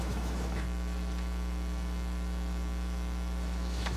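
Steady electrical mains hum: a low hum with an even, buzzy series of overtones, unchanging throughout, with a faint short rustle near the end.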